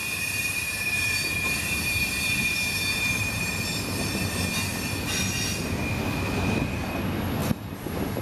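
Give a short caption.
Double-stack intermodal container train rolling past, its steel wheels giving a steady high squeal over the rumble of the cars.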